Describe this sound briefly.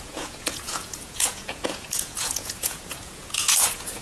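A person biting into and chewing thick fried potato chips: crisp crunches at irregular intervals.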